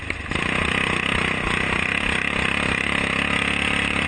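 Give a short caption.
Racing lawnmower's Briggs & Stratton Vanguard engine running hard at high revs.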